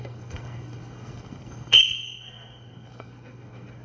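A single short, high-pitched blast on a dog-training whistle about two seconds in, starting sharply and fading quickly: the one-blast signal for sit. A steady low hum runs underneath.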